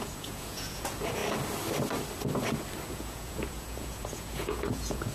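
Felt-tip marker writing on a whiteboard: faint, irregular scratching strokes with a few brief squeaks as letters are drawn.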